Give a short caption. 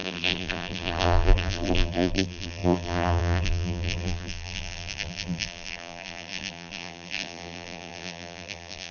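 Underwater water noise heard through a camera housing while swimming over a reef: sloshing and gurgling water with a steady crackle of fine clicks and heavy low rumbling surges.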